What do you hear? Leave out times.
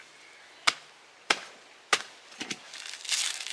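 Coconut husk being hacked with a machete and torn apart by hand: sharp chopping strikes, in two quick runs of three, between stretches of dry, fibrous ripping.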